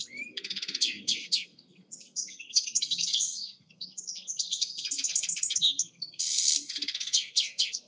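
European goldfinch singing: rapid, high twittering phrases mixed with fast buzzy trills, broken by short pauses every couple of seconds.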